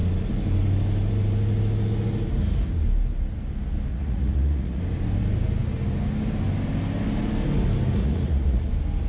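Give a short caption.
A 2016 Camaro's 6.2-litre LT1 V8 with long-tube headers running on a chassis dyno, revs rising and falling several times.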